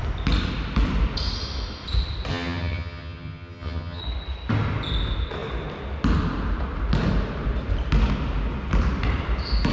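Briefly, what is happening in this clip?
Basketball game play: a basketball being dribbled and bounced on the sports hall floor, with short high squeaks of players' shoes on the court.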